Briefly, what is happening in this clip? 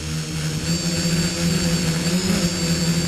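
Electric motors and propellers of a hobby tricopter humming at a steady pitch, heard from a camera mounted on the craft.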